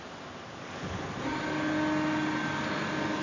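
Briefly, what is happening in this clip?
Plastic injection moulding machine running through a cycle.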